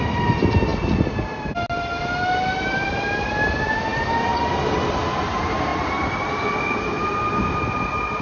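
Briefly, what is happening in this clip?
Skoda 16Ev electric multiple unit pulling away, its traction equipment whining in several pitches at once.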